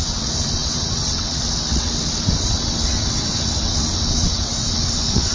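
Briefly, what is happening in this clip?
Steady, high-pitched insect chorus with a faint low rumble beneath it.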